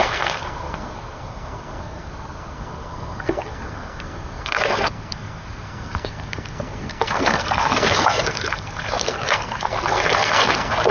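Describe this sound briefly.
Fishing gear being handled close by while an angler gets a carp line out.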